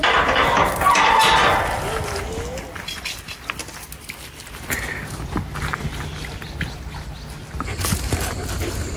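A dog gives one loud, short call about a second in. Faint wavering whines come just before and after it, and the rest is quiet with faint scattered ticks.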